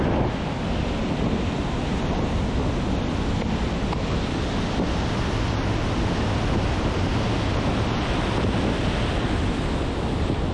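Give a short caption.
Ocean surf breaking and foam washing through shallow water in a steady rush, with wind blowing across the microphone.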